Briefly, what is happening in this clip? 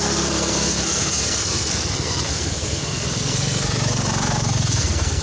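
Engine of a motor vehicle running and passing.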